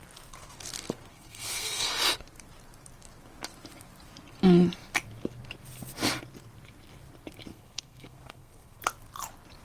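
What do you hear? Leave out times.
Close-up chewing and biting of a homemade chicken quesadilla: wet mouth clicks and smacks, with a few louder bursts of noise.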